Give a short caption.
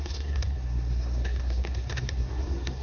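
Low engine rumble of an approaching KiHa 47 diesel railcar, growing steadily louder, with faint insect chirps over it.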